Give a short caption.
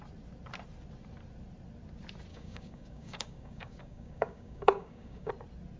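A sheet of paper rustling as it is handled.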